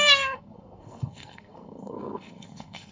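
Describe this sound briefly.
A cat meowing.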